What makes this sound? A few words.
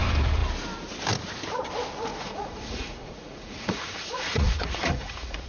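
thuds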